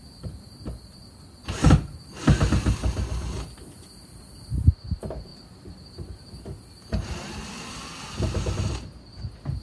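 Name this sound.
cordless drill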